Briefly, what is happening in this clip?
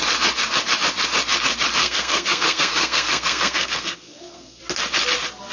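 Jiffy Pop popcorn popping fast inside its foil pan as the pan is shaken on an electric coil burner.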